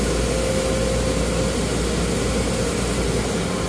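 Steady mechanical drone with a deep rumble and a constant mid-pitched hum: machinery running at an automatic car wash's pay station. It eases off slightly near the end.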